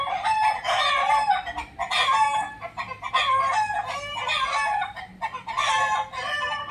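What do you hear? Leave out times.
Country chickens calling almost without pause, loud and overlapping clucks with roosters crowing among them.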